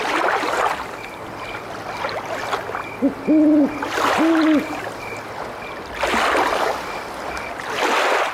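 An owl hooting twice, about a second apart, near the middle, between several swells of rushing noise.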